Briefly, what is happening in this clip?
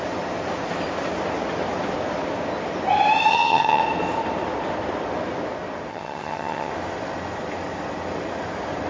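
Steam train working past, a steady rush of exhaust and rolling carriages.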